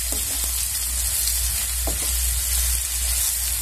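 Diced potatoes and soya chunks frying in hot mustard oil in a non-stick kadai: a steady sizzle, with a spatula scraping and turning them a few times.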